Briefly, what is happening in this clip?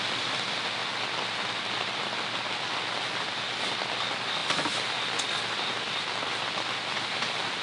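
Heavy rain falling steadily on a tent that has no rain fly, heard from inside as a dense, even hiss.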